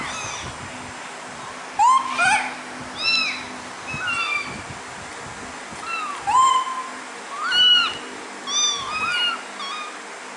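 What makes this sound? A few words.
kitten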